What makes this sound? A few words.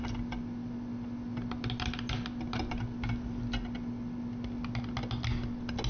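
carving knife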